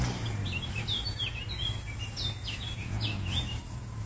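Songbirds singing: a quick run of short, sweeping chirps starting about half a second in and lasting a few seconds, over a low steady rumble.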